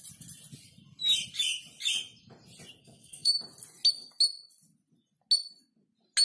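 African grey parrot making a series of about six sharp clicks, each with a brief high ring, in the second half, after a few softer, noisier sounds.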